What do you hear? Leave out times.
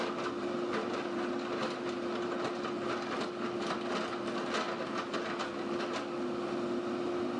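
JCB backhoe loader working, its diesel engine running steadily with a constant hum while the rear bucket scrapes and drags stony soil, giving scattered clicks and clatters of stones and grit.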